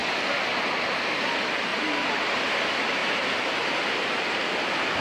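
Muddy floodwater rushing across a paved street, a steady unbroken rushing noise.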